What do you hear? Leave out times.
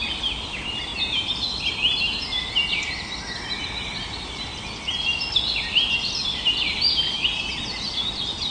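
Wire whisk beating a creamed butter and egg mixture in a glass bowl, its wires clicking and scraping rapidly against the glass in irregular runs.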